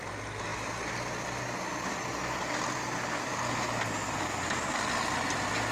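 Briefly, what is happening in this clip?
Backhoe loaders' diesel engines running under load while digging and pushing soil, the engine note rising and falling as they work.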